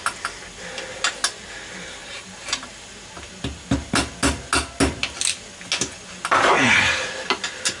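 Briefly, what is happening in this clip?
Metal hand tools and parts clinking and knocking against each other in irregular clusters of sharp clicks, with a few short scraping sweeps.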